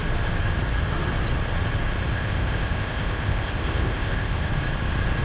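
Steady background room noise, an even hiss and low hum with a faint high steady tone; the swirling of the flask and the drops from the burette cannot be heard.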